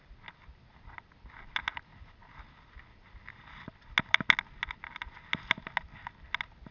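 Irregular sharp clicks and knocks from a mountain bike and its clipped-on action camera rattling, coming thickest about two thirds of the way through.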